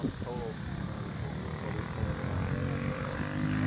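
Go-kart engines droning from across the track, a faint steady hum whose pitch rises slowly in places and which grows a little louder near the end as the karts come around.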